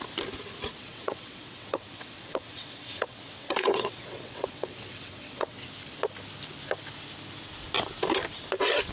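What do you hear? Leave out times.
Kitchen knife knocking on a wooden cutting board as dragon fruit is cut: sharp single taps.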